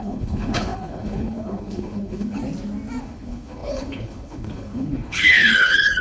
Pediatric department of the Municipal Hospital Na Bulovce.